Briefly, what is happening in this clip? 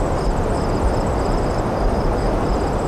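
Crickets chirping in a steady pulsing rhythm, high in pitch, over a steady low hum of distant road traffic, with scattered short low thumps.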